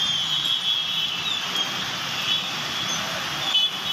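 Road traffic noise on a waterlogged street: vehicle engines running in a steady wash of street noise, with a short break near the end.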